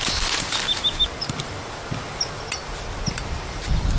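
A soccer rebounder net being handled and unfolded, its mesh and fabric straps rustling and flapping. A few sharp clicks and brief squeaks come from the frame and fittings.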